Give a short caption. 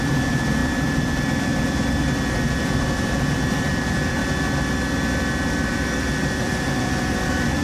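Tractor engine and PTO-driven snowblower running steadily under load while throwing snow, heard from inside the cab: a constant low engine drone with a steady high whine over it.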